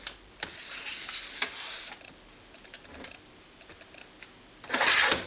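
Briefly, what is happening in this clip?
Paper being trimmed and handled on a sliding paper trimmer: irregular rustles of printed transfer sheets and the cutting head sliding along its rail, with clicks and taps between.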